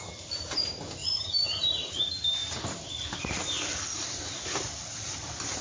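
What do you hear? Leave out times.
Small birds chirping and twittering.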